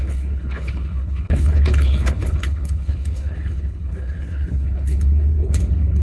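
Steady low drone of a pickup truck's engine and tyres heard from inside the cab on a rough dirt driveway, with loose items in the cab jangling and rattling over the bumps. The sound cuts off abruptly near the end.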